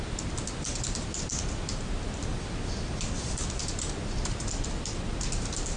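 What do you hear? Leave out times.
Typing on a computer keyboard: quick, light key clicks in irregular runs, broken by a couple of short pauses.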